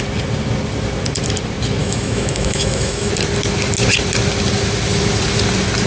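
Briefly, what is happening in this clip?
Paper photo-card sleeves being handled and pulled open by hand.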